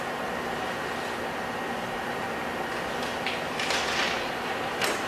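Steady background hiss with a few brief scratchy strokes between about three and five seconds in, from a diagram being drawn by hand.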